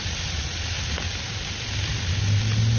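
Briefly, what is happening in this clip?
Ground-chuck burger patties and their grease sizzling steadily on the hot steel of a Blackstone 22-inch flat-top griddle.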